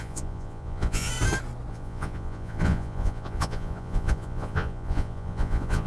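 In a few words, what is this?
squeaks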